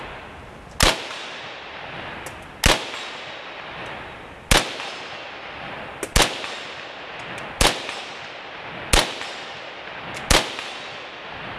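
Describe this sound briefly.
Yugoslavian SKS rifle firing 7.62×39 rounds in semi-automatic.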